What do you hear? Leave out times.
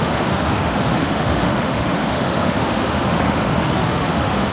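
Fast-flowing floodwater rushing as a steady noise.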